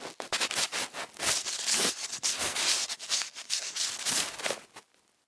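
Handling noise: the phone's microphone rubbing and scraping against bedding, a loud crackling rustle that cuts off about five seconds in.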